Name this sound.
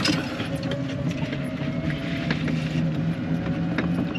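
golf cart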